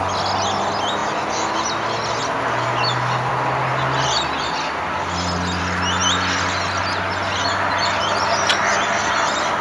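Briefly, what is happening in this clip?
Dawn bird chorus: many birds chirping and calling at once.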